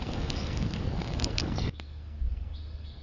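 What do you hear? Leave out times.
Outdoor ambience.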